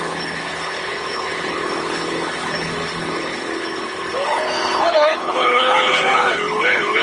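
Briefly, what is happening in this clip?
Boat engine running at a steady drone.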